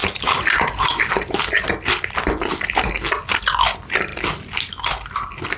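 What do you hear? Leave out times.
Close-miked eating of glazed Kyochon Honey Combo fried chicken: crisp crunching bites and chewing, with louder bursts of crackly crunching a few times.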